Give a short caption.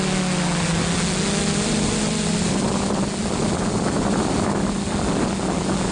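Motors and propellers of a six-rotor hexacopter (DJI E310 propulsion) droning in flight, heard from its onboard camera with heavy wind noise on the microphone.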